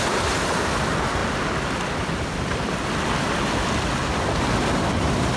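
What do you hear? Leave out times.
Ocean surf breaking and rushing up the shore in a steady wash.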